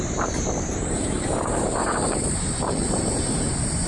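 Outdoor ambience: a low, steady rumble with a thin, steady high-pitched drone above it and a few soft, irregular swells.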